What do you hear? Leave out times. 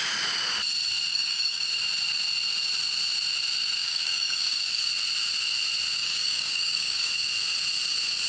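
F-15E Strike Eagle jet engines.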